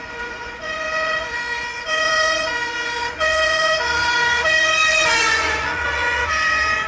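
Two-tone sirens of fire vehicles passing at close range, alternating steadily between a high and a low note, with a low truck-engine rumble beneath. The sirens grow louder about three seconds in, and around five seconds in their pitch slides down as a vehicle goes by.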